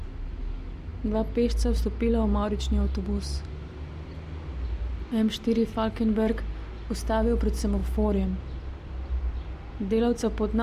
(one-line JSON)
{"title": "writing reading window, Karl Liebknecht Straße, Berlin, Germany - part 17", "date": "2013-05-26 09:12:00", "latitude": "52.52", "longitude": "13.41", "altitude": "47", "timezone": "Europe/Berlin"}